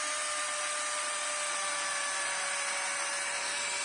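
Bosch GSB 550 corded impact drill running steadily at full speed, its bit pressed into a block, with an even motor whine.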